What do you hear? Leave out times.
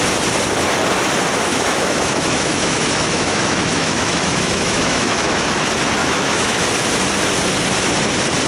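Wind rushing over the microphone of a camera riding on a moving motorcycle: a steady, dense rush with no clear engine note.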